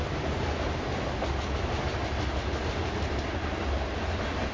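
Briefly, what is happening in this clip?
A train rolling past, a steady heavy rumble of wheels on rail.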